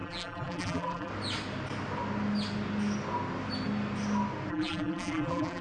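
Mini stepper squeaking with each step: short, high, falling squeaks repeating about once or twice a second.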